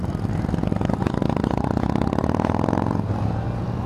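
Motorcycle engine running under load as the bike accelerates out of a turn, its note easing back about three seconds in.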